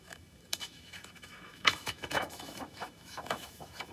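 Pages of a large picture book being turned by hand: a few papery rustles and soft flicks. The loudest is about two seconds in, with another cluster about three and a half seconds in.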